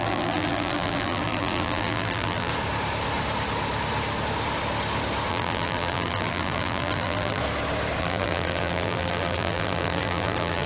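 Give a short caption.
The engine of a 1986 Murray 6-39004 garden tractor, an 18-horsepower 18/42 model, idling steadily at an even pitch.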